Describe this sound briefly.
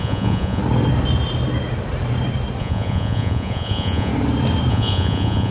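Steady low rumble of city road traffic, with short high-pitched squeaks recurring through it.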